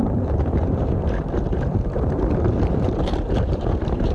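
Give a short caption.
Steady loud rumble and rattle of a LEGO train rolling along plastic track, heard from a camera riding on the locomotive: wheels and motor drive come through as a continuous low clatter.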